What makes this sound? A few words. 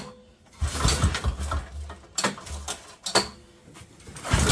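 snowmobile engine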